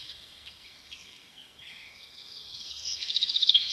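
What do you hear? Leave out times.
Birds chirping.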